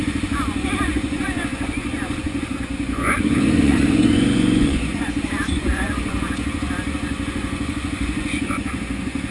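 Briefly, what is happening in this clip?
KTM 990 Adventure's V-twin engine pulling at low speed up a rocky trail, with repeated bursts of throttle.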